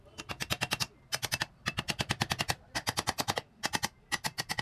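A small hammer tapping rapidly on the metal housing of an electric water-pump motor. The blows come in quick runs of several strikes, about seven a second, each with a short metallic ring.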